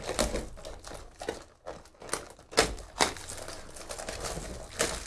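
Clear plastic shrink-wrap being torn and crinkled off a sealed trading card box, a dense run of crackles with sharp snaps.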